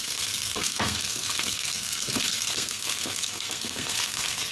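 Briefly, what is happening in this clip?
Whole perch frying in oil in a nonstick pan over medium-high heat: a steady sizzling hiss with scattered crackles and a few louder pops as the skin browns.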